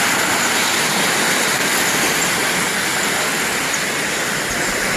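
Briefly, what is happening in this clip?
Small waves washing onto a sandy beach.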